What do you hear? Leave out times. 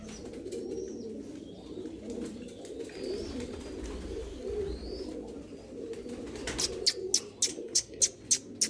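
A flock of domestic pigeons cooing together without pause, many low calls overlapping.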